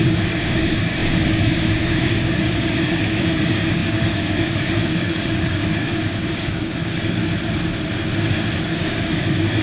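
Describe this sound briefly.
Yamaha WR250 dirt bike engine running steadily under way on a dirt single-track.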